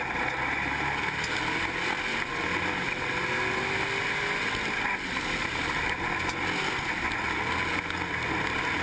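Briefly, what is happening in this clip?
Dirt-track Pro Stock race car's engine running hard at racing speed, heard onboard through a GoPro, its pitch rising and falling again and again, over a steady loud rush of wind and road noise.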